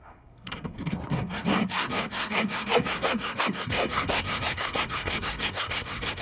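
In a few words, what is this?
hand saw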